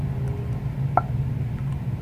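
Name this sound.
dropper bottle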